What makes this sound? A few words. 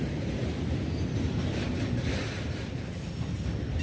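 freight train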